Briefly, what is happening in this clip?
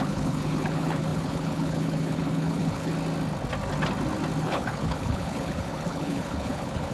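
JCB 3DX backhoe loader's diesel engine running steadily as the backhoe digs, its note shifting slightly a few times. Occasional sharp clanks from the digging arm and bucket.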